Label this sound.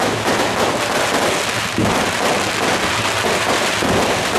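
firecrackers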